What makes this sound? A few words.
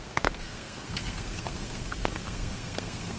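tent peg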